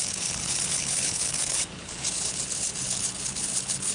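Fingertips rubbing over the stiff bristles of a small toy doll hairbrush, a fast scratchy rustle with a short pause about two seconds in.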